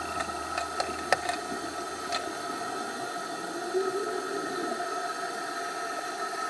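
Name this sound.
water splashing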